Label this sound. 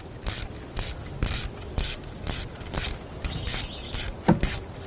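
ratchet wrench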